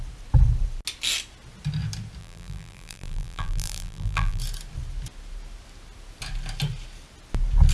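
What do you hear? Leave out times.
Ratchet wrench clicking in short runs as it turns the threaded rod of a bushing press tool, pressing a rubber bushing into an aluminium control arm. The steel press parts knock and scrape on the bench.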